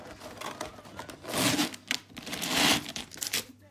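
Clear plastic box packaging and tray being handled and pulled apart, crinkling and rustling, with two louder crackling bursts in the middle.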